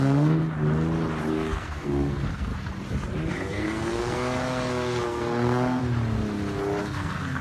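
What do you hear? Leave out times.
Car drifting in tight circles: the engine revs climb and drop over and over as the throttle is worked, with tyres squealing and hissing on the pavement.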